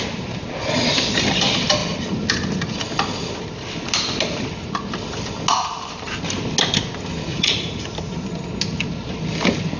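Hands handling a plastic wiring connector while reconnecting it: scattered small clicks and rustling, with the sharpest click about five and a half seconds in.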